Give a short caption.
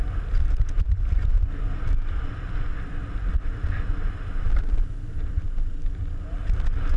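Mountain bike descending a downhill trail, heard from a camera mounted on the rider or bike: wind buffeting the microphone as a steady low rumble, tyres rolling over dirt and wooden ramps, and frequent clicks and rattles from the bike.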